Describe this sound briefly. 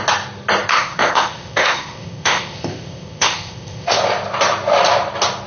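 Table tennis rally.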